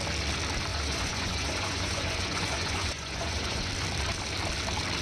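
Hot cooking oil sizzling and crackling in a steel wok as it heats for deep-frying rice vermicelli, over a steady low rumble.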